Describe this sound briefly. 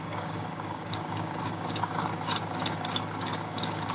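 Jet JMD-18 round-column mill-drill cutting a full-depth half-inch keyway in annealed 4140 steel with a carbide end mill: a steady spindle hum with the whine of the cut.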